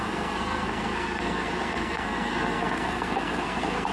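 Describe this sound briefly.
The diesel engine of a 1986 Peterbilt 310 front-load garbage truck running as the truck creeps forward.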